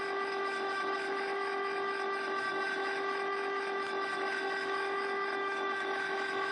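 Electric ice cream maker's motor running steadily, churning a thick batch of ice cream, with a constant unchanging whine. A single brief click about four seconds in.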